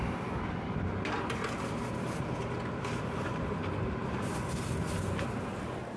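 Metal baking tray clanking and scraping onto an oven rack: a sharp clank about a second in, then a run of scrapes and clicks about four to five seconds in, over a steady hum.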